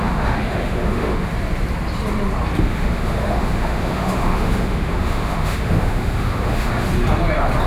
橋頭區橋南村, Kaohsiung City - Ciaotou Sugar Refinery
Many tourists, Sitting next to the ice cream shop, Birds